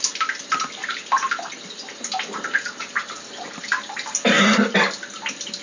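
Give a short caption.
Water dripping and trickling into a full bathtub: many small, irregular drops and splashes.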